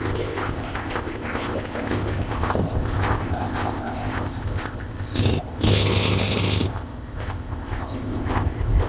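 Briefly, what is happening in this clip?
Outdoor ambience of people talking in the background over footsteps crunching on gravel.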